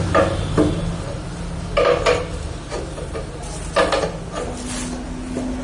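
Sharp metallic clinks in pairs about every two seconds, over a low hum that fades about a second in.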